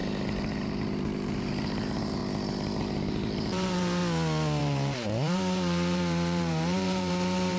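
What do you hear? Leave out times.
Chainsaw cutting the eucalyptus stem: it runs steadily.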